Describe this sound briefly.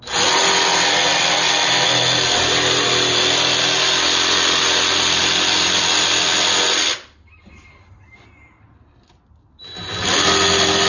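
Jigsaw cutting a thin wooden board, cutting out eye holes.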